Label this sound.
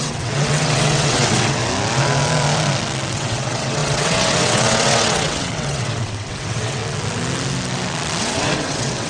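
car engine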